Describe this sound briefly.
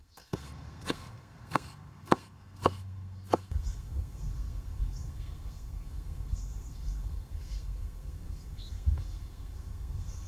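Knife chopping vegetables on a wooden cutting board.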